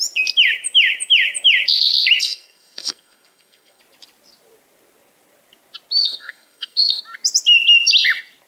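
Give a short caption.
Songbird singing.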